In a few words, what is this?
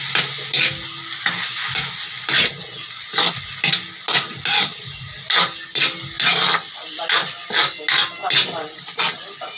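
wok stir-fry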